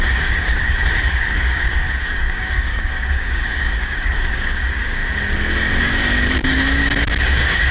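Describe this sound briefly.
Wind rush on the microphone of a moving KTM 950 motorcycle, with its LC8 V-twin engine running at road speed and a steady high whine.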